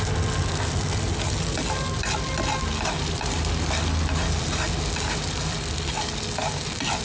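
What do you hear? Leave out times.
Small anchovies frying crisp in oil in a metal pan, sizzling, while they are stirred: the utensil scrapes and clicks against the pan many times.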